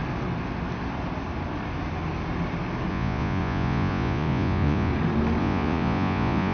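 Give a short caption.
Dennis Dart single-deck bus's diesel engine running steadily at idle.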